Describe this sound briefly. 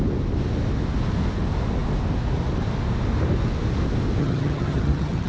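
Steady low rumble of wind buffeting the microphone.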